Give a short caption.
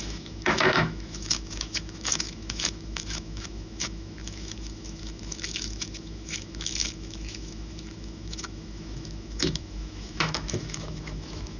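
Glossy slime being picked by hand out of a plastic ice-cube tray and squished: a run of sticky crackles and small pops.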